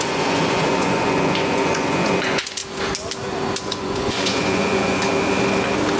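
Rubber-processing factory machinery running with a steady hum of several held tones, with scattered sharp clicks and knocks throughout. The level dips briefly about two and a half seconds in.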